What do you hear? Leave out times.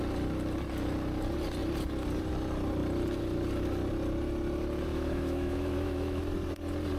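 Aveta Ranger Max motorcycle engine running under load as it is ridden off-road, its pitch rising and falling with the throttle.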